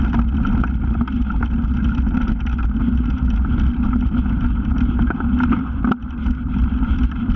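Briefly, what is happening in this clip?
Mountain bike descending a stony dirt track: steady wind noise on the bike-mounted camera's microphone over the knobby tyres crunching on gravel, with frequent sharp clicks and rattles from the bike.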